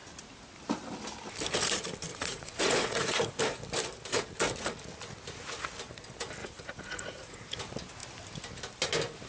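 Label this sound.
cookware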